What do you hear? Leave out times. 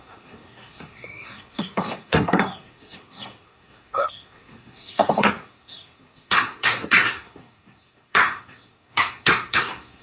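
Handheld circular saw running and cutting through a wooden board.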